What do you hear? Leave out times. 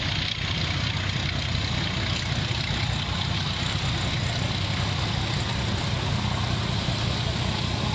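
Class 749 'Bardotka' diesel locomotive 749.107 hauling a train of double-deck coaches past.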